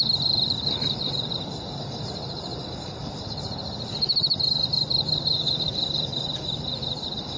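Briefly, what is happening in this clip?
Summer-night insects in grass.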